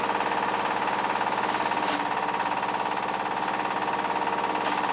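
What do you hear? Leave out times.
Bark hammermill driven by a 22 hp Changchai single-cylinder diesel engine, running steadily while grinding dry spruce and hemlock bark into fine sawdust, with a steady hum.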